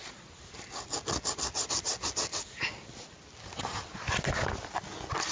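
Fingers rubbing quickly back and forth over the fuzzy bib patch of a touch-and-feel board book, a rapid scratchy rubbing of about eight strokes a second for nearly two seconds. Near the end the stiff board page is handled and turned, with a short knock.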